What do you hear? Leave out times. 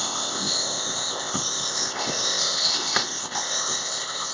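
High-pitched whine of a small wheeled robot's electric drive motors as it drives across the floor.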